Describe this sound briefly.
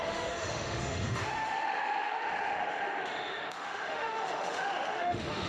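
Live sound of an indoor futsal match in a sports hall: the ball thumping and bouncing on the wooden court amid players' shouts, all echoing in the hall.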